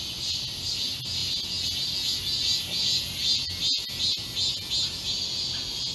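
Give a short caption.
A chorus of cicadas singing in the trees: a dense, high buzzing that pulses rapidly and swells and eases slightly in loudness.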